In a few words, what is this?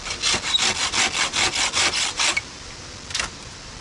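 hand saw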